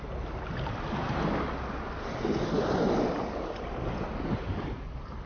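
Small sea waves washing at the water's edge, with wind buffeting the microphone; the water noise swells louder about halfway through.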